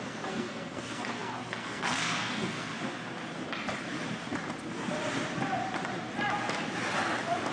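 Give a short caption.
Ice hockey play in a rink: many sharp clacks and thuds of sticks, puck and boards, and skates scraping on the ice, with spectators' voices now and then.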